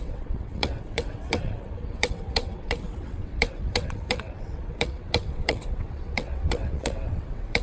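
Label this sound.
clapping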